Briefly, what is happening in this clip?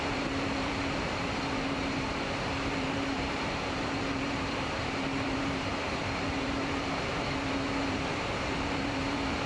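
MFD 1800 twin-motor RC plane in flight, heard from its onboard camera.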